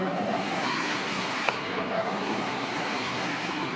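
2003 Ford Mustang Cobra's supercharged 4.6-litre V8 accelerating hard, heard from the open cabin of the convertible with the top down, largely buried under a loud steady rush of wind. A faint rising whine climbs, breaks off about two seconds in, and climbs again.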